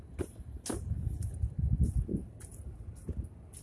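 Irregular footsteps and knocks from handling a handheld camera while walking, over a low rumble, with a few sharp clicks.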